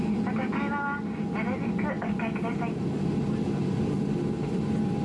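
Cabin of a Boeing 737-800 taxiing: a steady low rumble from the engines and cabin air, with a thin steady tone over it. A flight attendant's announcement in Japanese comes over the cabin PA about half a second in and again near the end.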